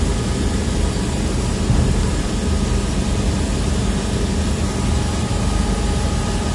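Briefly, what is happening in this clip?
Steady hiss with a faint underlying hum from an idling CNC machining centre, its cutting just finished.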